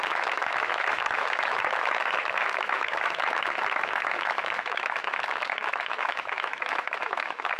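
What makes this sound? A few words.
applause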